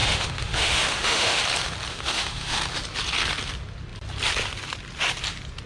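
Footsteps crunching through dry fallen leaves on a forest floor at a walking pace, a crunch every second or less.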